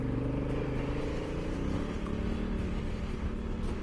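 Honda Africa Twin CRF1000L parallel-twin engine running under way at road speed, heard from inside the rider's helmet. Its note shifts pitch about two seconds in, then holds steady. A low wind rumble buffets the microphone.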